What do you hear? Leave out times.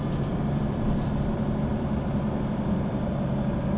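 Mercedes-Benz O 530 G Citaro articulated bus heard from the passenger cabin.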